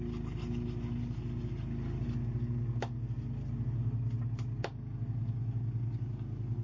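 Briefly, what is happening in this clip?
A loud, steady low hum that runs on unchanged.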